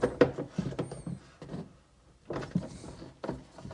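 Plastic mud flap being pushed onto a KTM 250 SX's plastic air filter box, drawing its two halves together: a run of irregular plastic knocks and clicks, with a short pause about two seconds in.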